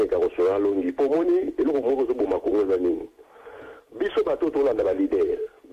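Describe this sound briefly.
A caller talking over a telephone line: speech that sounds thin and narrow, coming in phrases broken by short pauses.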